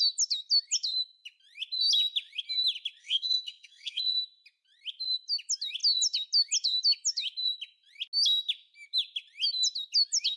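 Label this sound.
bird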